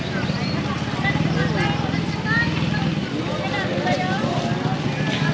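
Market street hubbub: scattered voices of shoppers and vendors over a small motor vehicle's engine running steadily nearby.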